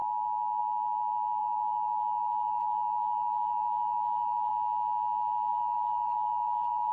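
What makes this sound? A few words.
EAS alert tones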